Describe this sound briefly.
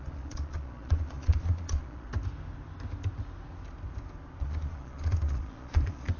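Typing on a computer keyboard.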